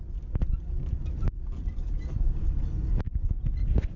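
An off-road car driving over rough, bumpy dirt, heard from inside the cabin. The engine runs low and steady, and the body and suspension knock and rattle over the bumps, with a few sharp knocks.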